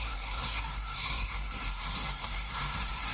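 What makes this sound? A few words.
tractor engine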